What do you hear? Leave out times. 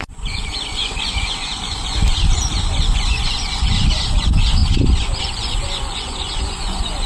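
Birds chirping in the background over uneven low rumbling.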